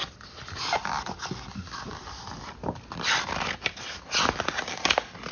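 Pages of a hardcover picture book being handled and turned: paper rustling and scraping in several short bursts, the loudest about three and four and a half seconds in.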